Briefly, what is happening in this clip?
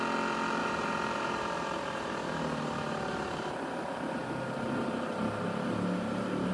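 Asus X543UA laptop's CPU cooling fan running with a whine of several steady tones.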